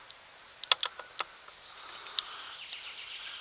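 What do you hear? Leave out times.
A European badger rooting through dry leaf litter and twigs, giving scattered sharp clicks and crackles over a faint steady hiss. Birds sing in the background.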